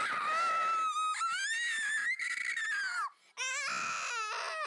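A child's loud, high-pitched pretend crying, voicing a doll that is crying: one long wavering wail, a short break about three and a half seconds in, then a second wail falling in pitch.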